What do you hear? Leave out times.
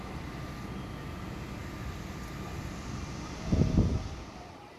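Steady mechanical rumble of a fire apparatus's engine and pump running while the aerial platform's monitor sprays water.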